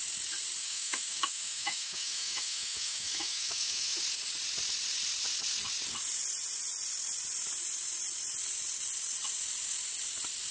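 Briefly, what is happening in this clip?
Gas welding torch flame hissing steadily on an aluminium engine case, with small crackles and pops as aluminium filler rod melts into the weld pool.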